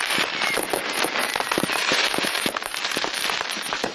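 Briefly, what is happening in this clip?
A huge pile of fireworks going off all at once: a continuous, dense barrage of firecracker bangs and crackling.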